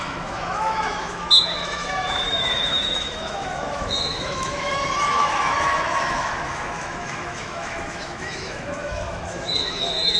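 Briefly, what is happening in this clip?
Echoing sports-hall ambience at a wrestling tournament: a steady babble of coaches and spectators calling out, cut by short, shrill referee whistle blasts from several mats, with a few sharp thumps on the mats.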